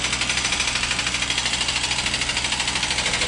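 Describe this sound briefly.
Excavator-mounted hydraulic breaker hammering rapidly against the base of a reinforced concrete pile, opening the crack along the pile head's cut line.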